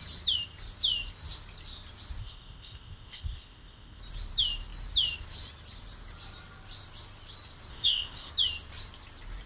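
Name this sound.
bird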